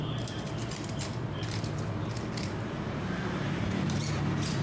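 Light clicks and rattles from an RC crawler's metal suspension links and chassis as it is handled and tilted, over a low steady hum.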